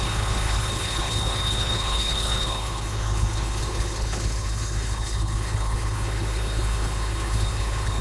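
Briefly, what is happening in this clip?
John Deere four-cylinder diesel of an Ingersoll Rand 185 portable air compressor running steadily at idle.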